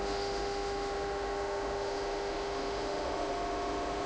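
Steady electrical mains hum: a buzz that holds the same pitch without change, with faint room noise under it.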